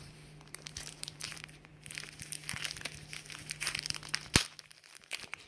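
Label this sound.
plastic packaging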